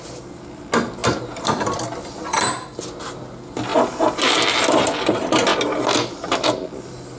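Small metal clicks and knocks at a bench vise holding a cut-down stainless steel screw, one with a brief high ring, then a busier stretch of scraping and rattling in the second half.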